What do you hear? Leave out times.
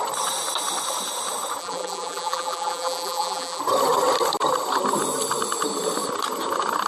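Scuba diver's breathing heard underwater.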